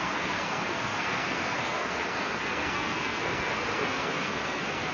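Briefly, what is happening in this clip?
Fast-flowing forest stream rushing over rocks: a steady, loud rush of white water.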